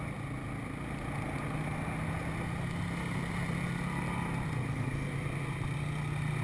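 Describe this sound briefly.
Four-wheeler (ATV) engine running while riding a dirt trail.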